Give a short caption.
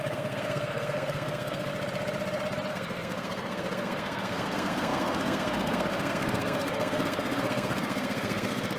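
1999 Yamaha Majesty 250 scooter's single-cylinder four-stroke engine idling steadily, its exhaust note heard throughout.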